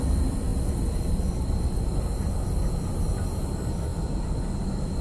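A car coasting in neutral, heard from inside the cabin as a steady low rumble.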